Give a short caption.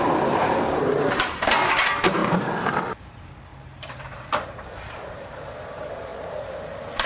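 Skateboard wheels rolling on concrete, with clacks of the board.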